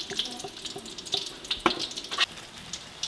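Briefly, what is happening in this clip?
Kitchen cooking sounds: a crackling, sizzling hiss with a few sharp clicks of a utensil.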